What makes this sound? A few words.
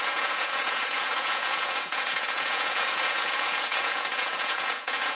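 firecrackers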